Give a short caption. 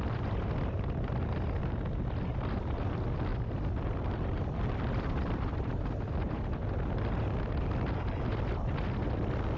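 Triumph 900cc motorcycle engine running steadily while riding along, mixed with wind rush on the microphone.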